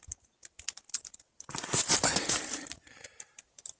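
Footsteps crunching on snow: scattered irregular crunches and rustles, thicker and louder for about a second around two seconds in.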